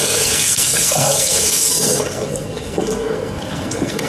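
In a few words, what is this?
sink tap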